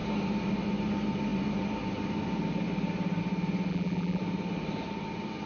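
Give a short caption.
Fiber cement board machine running, its row of electric motors driving belts, pulleys and rollers.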